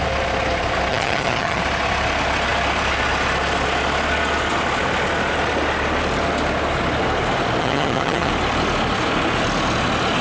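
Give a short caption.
Diesel farm tractor engines running as a line of tractors drives slowly past one after another, the engine note shifting as each passes.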